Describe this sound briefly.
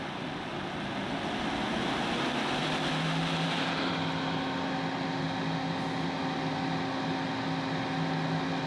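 Air purifier fan blowing steadily.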